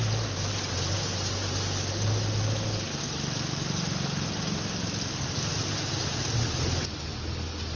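Heavy rain pouring steadily onto a road, with the low hum of an approaching car's engine beneath it. The sound drops slightly about seven seconds in.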